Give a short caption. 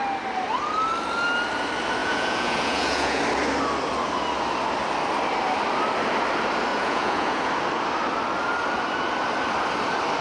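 An emergency ambulance siren on a Renault Master ambulance sounds a slow wail.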